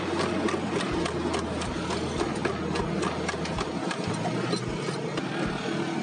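Wire whisk beating thin martabak batter in a plastic bucket, clicking against the bucket wall about three times a second over a steady background din.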